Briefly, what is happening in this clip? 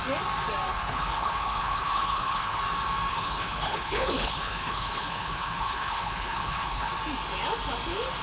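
A few clicks.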